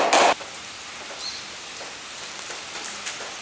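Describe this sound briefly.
A white-headed mallet rapidly tapping a softwood rail down onto its tenons to close mortise-and-tenon joints.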